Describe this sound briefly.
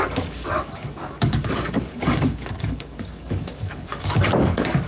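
Old English Sheepdog puppy panting hard with excitement, broken by scattered clicks and knocks.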